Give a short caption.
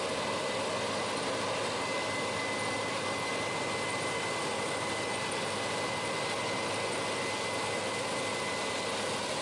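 Case IH Axial-Flow 7010 combine running steadily close by while harvesting corn, a loud even mechanical roar with a constant high whine.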